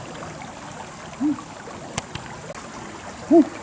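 Steady trickle and flow of a small forest stream. Three short pitched sounds that rise and fall cut through it, the loudest near the end, with a sharp click about two seconds in.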